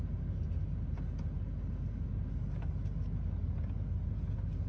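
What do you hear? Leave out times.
The pickup's 5.7-litre V8 idling steadily, heard from inside the cab as a low rumble. A few sharp clicks are heard.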